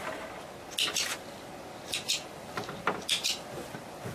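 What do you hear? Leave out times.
Electric domestic sewing machine stitching a seam through layered patchwork fabric: a short run of stitches.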